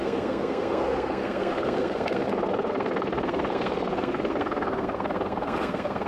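Helicopter rotor chopping steadily, swelling to its loudest about two and a half seconds in and then fading a little. There is a short knock near the end.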